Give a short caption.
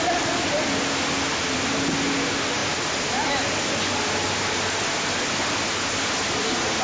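Heavy rain pouring down, a loud steady hiss, with scattered distant shouts and voices through it.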